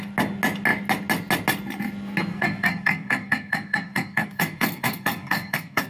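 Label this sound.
chipping hammer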